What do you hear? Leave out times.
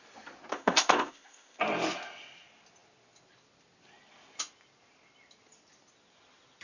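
Intermittent clicks and knocks of small metal tools and parts being picked up and set down on a bench.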